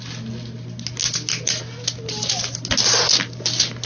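A large plastic toy egg being pried open by hand: sharp plastic clicks and crinkling of its wrapping start about a second in, with a longer scraping crackle about three seconds in.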